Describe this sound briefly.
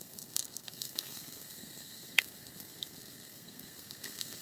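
Whole fish frying in oil in a frying pan over a wood fire.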